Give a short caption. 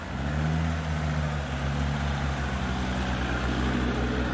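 Lifted off-road 4x4's engine revving as it drives through mud.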